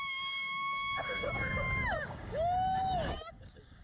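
A rider screaming: one long high scream held at a steady pitch for about two seconds, then a shorter, lower scream, with wind rushing on the microphone as the ride flies.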